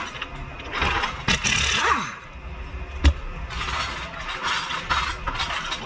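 Pneumatic impact wrench running in short bursts on a bolt, its whine falling as it spins down after each burst. A sharp metallic knock follows, then a dense mechanical rattle.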